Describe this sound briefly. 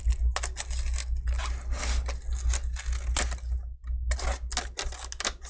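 Irregular clicks, ticks and scratchy scraping from an HP 15-dy laptop's plastic screen bezel as it is pried and worked loose from the LCD along its double-sided adhesive tape. The clicks come unevenly, a few at a time, with short scraping stretches between them.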